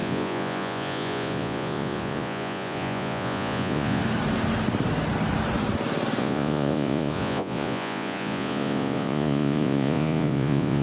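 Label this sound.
engine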